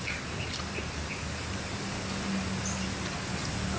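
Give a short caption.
A person eating fried pork ribs: chewing and tearing meat, with scattered short clicks and smacks over a steady low background hum.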